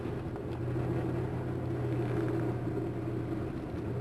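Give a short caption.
Van engine running at low revs, heard from inside the cab: a steady low hum that swells gently a few times.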